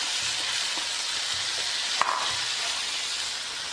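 Chopped onions sizzling in hot oil in a nonstick frying pan, stirred with a wooden spatula, with one sharp tap about two seconds in. The sizzle cuts off suddenly near the end.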